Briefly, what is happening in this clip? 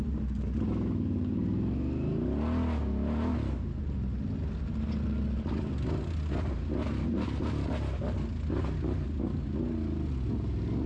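ATV engine running and revving up and down under load.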